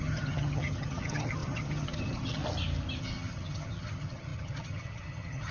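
Otters squealing and chirping in short, high calls as they crowd a basin of fish to beg, the calls thinning out over the last few seconds, over a low steady rumble.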